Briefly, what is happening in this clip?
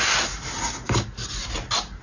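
A cardboard LP mailer being opened and handled: the corrugated flaps are pulled and folded back, with irregular rubbing and scraping of cardboard and a few sharp clicks.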